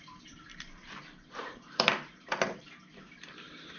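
Hands handling a length of elastic cord and small hardware: a few sharp clicks and rustles, loudest about two seconds in, with a second cluster about half a second later.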